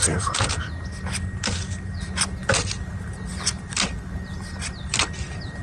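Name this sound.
trading cards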